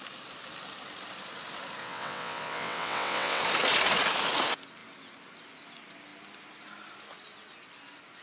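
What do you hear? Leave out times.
A motor vehicle approaching.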